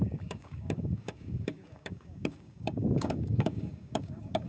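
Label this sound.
footsteps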